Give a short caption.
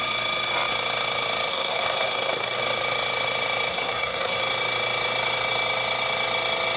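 AutoVac electric vacuum pump running steadily with a constant whine as it pulls vacuum on a bagged foam wing.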